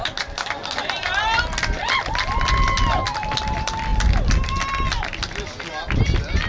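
Voices at a football game shouting long, drawn-out calls, several overlapping, with many sharp claps or knocks throughout. Low rumbling swells come in the second half.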